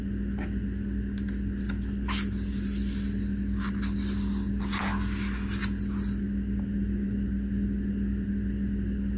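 Pages of a picture book being turned and handled: soft paper rustles and a few light taps, the sharpest about halfway through, over a steady low hum.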